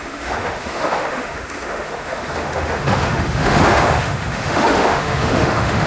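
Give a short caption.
Small waves washing onto a sandy lakeshore in repeated swells, with wind buffeting the microphone.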